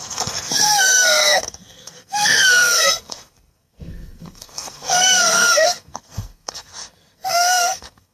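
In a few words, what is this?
screech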